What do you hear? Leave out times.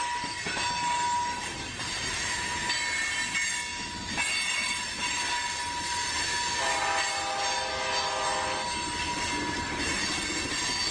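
Loaded freight hopper cars rolling past, their wheels squealing on the rail with a steady clickety-clack over the joints.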